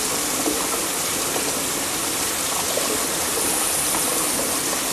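Steady, even rush of flowing water, unbroken throughout.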